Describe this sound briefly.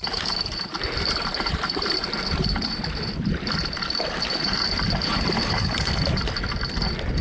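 Spinning reel being cranked steadily under load as a hooked eel is reeled in.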